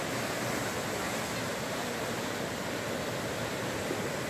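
River in full flood: fast, muddy floodwater rushing and churning in a steady, loud, unbroken rush.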